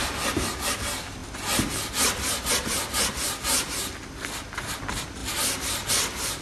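Copper-bristled detail brush scrubbing weathered wood wet with grain enhancer: quick back-and-forth strokes, about three a second, each a short scratchy hiss.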